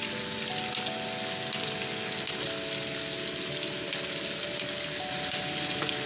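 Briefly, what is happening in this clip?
Coated chicken pieces and rice cakes sizzling in hot oil in a wok.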